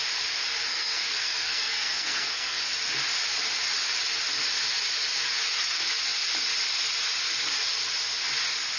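Chicken gizzards sizzling as they sauté in a metal wok. From about two seconds in, a wooden spoon stirs them, scraping through the pan roughly once a second.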